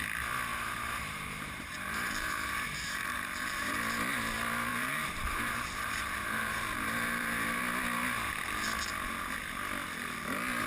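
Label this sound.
dirt bike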